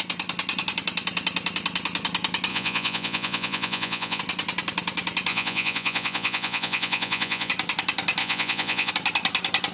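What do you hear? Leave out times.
Pneumatic moling machine (soil-piercing impact mole) hammering rapidly and without pause as it drives through the ground to pull the new poly water pipe.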